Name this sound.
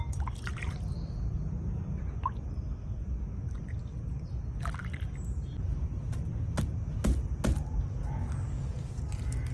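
utensils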